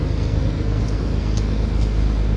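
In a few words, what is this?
boat engine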